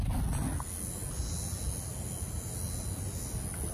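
Outdoor ambience picked up by a handheld phone: a knock from handling just at the start, then a steady low rumble of wind on the microphone under a faint, steady high-pitched buzz.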